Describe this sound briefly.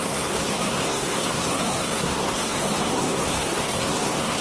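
Heavy rain falling steadily: a dense, even hiss with faint ticks of single drops scattered through it.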